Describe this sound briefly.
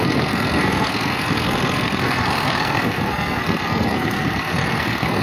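Tractor engine running steadily while its front loader pushes soil and stones.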